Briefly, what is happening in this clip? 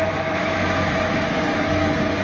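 A train approaching and running past.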